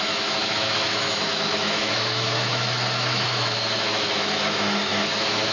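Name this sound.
power tools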